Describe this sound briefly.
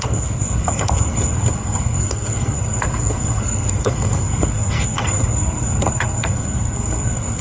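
Irregular light metallic clicks and taps as a small 10 mm wrench is worked onto a hard-to-reach bolt on a power steering pump, the tool knocking against the bolt and nearby engine parts, over a steady low hum.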